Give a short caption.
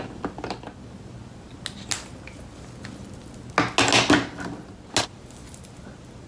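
Small objects being handled, heard as light clicks and taps.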